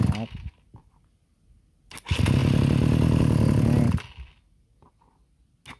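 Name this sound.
brush cutter engine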